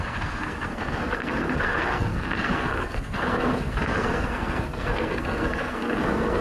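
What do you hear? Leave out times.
Electric mountain bike descending a dirt and gravel trail at speed: a steady rush of wind on the microphone, tyres crunching over the dirt, and frequent small rattles and knocks from the bike as it rolls over bumps.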